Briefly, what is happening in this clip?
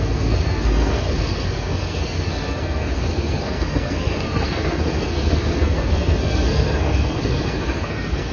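Steel wheels of a long Norfolk Southern mixed freight train's cars rolling past at close range: a continuous low rumble with the clatter of wheels over the rails, swelling and easing slightly as cars go by.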